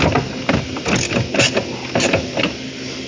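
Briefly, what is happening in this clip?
Irregular sharp clicks and rattles of hands and a small hand tool working on wiring and plastic trim under a car's steering column.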